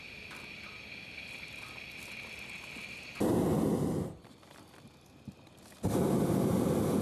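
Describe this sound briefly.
Hot air balloon's propane burner firing in three blasts.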